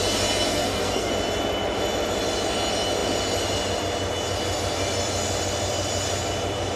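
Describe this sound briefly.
Diesel-hauled coal train running: a low diesel engine drone and a rumble of hopper wagons, with a steady high wheel squeal over it, slowly growing quieter.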